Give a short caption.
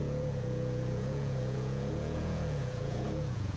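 A Honda ATV's single-cylinder engine is worked hard through deep mud and water, its revs rising and falling over and over, with a steady whine over the engine note.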